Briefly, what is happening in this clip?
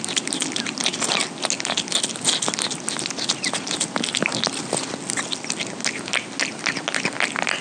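A cat eating soft homemade tuna cake from a small ceramic dish, heard close up: a quick, irregular run of wet chewing clicks and smacks.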